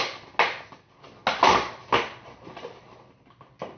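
Cardboard door of an advent calendar box being pushed open and the small item inside rummaged out: a series of short scraping, tearing noises of card, the loudest about one and a half seconds in, with a sharp tap near the end.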